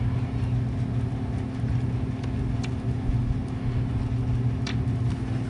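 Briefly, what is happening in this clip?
A steady low hum, like a running engine, runs under scattered light metallic clicks of a wrench working the brake line fittings on a master cylinder.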